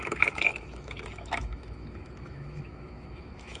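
Water being poured into a glass of ice, trickling for about a second and a half and ending with a click. After that there is only faint room noise.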